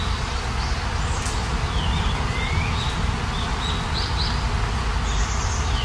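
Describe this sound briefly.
Steady rain falling, with a songbird singing a short phrase of quick high notes ending in a lower slurred note, repeated several times.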